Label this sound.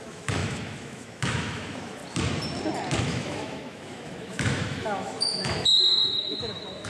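basketball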